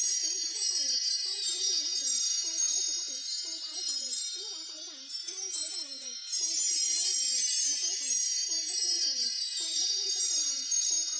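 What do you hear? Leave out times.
Tinkling wind chimes, many high ringing tones layered together.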